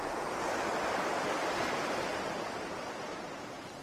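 Sea surf washing onto a sandy beach: a steady rush of breaking waves that slowly fades down in the second half.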